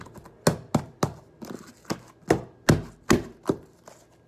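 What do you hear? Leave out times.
Pink slime squeezed and poked in the hands close to the microphone.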